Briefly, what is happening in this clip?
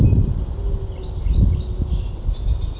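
Outdoor ambience.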